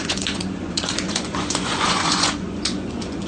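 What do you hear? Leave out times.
Foil wrapper of a chocolate-covered snack cake crinkling as it is peeled open by hand, in several short bouts of crackling.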